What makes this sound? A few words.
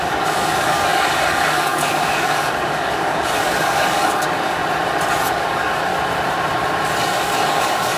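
belt sander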